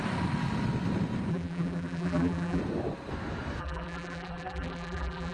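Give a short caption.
Fendt tractor's diesel engine running under load as it moves off with a potato planter, heard across several spliced clips.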